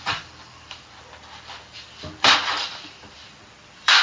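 A few separate sharp clicks and knocks of hand tools and small metal grinder parts being handled on a sheet-metal workbench: a faint one right at the start, a loud one about halfway, and another loud one near the end.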